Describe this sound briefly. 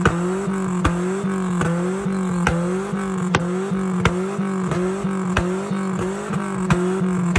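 Toyota Corona's engine idling through a twin-tip aftermarket exhaust.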